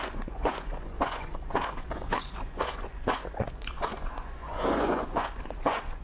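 A person eating noodles from a bowl: quick wet chewing and mouth clicks, several a second, with one longer slurp about four and a half seconds in.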